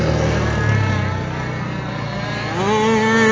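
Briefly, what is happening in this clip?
Small youth racing quad engines revving up and down as the throttle is worked.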